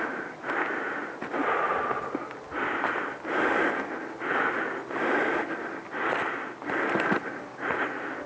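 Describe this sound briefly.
A hiker's heavy breathing close to the microphone.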